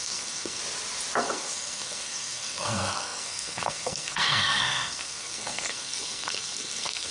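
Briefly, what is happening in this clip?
Beef, potato and mushroom slices sizzling on a tabletop grill pan, a steady high hiss.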